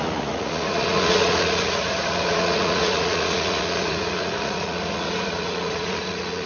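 Boat engine running steadily: a constant low droning hum over an even rushing noise, the hum growing firmer about half a second in.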